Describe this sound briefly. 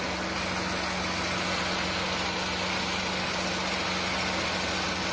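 Kubota Skyroad R.L.451 combine harvester running steadily under load as it cuts and threshes ripe rice, a continuous engine and machinery drone.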